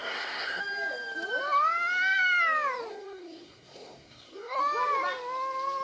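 Domestic cats in a face-to-face standoff, yowling: long, drawn-out, wavering threat yowls. The loudest rises and falls about two seconds in, and another starts near five seconds and is held.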